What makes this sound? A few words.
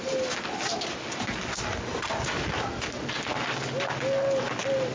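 dove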